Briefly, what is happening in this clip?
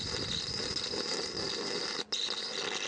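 Stick (MMA) electric arc welding with an inverter welder on a steel wheelbarrow frame.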